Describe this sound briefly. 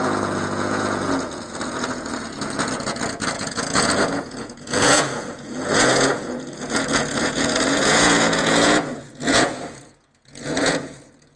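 Ford Supervan 3's racing engine idling steadily.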